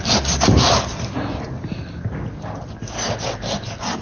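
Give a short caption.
Repeated rubbing or scraping strokes.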